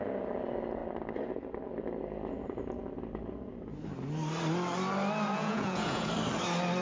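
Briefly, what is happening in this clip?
Ford Fiesta R5 rally car's turbocharged 1.6-litre four-cylinder engine revving hard, the pitch climbing and dropping again and again through gear changes, with abrupt cuts between passes.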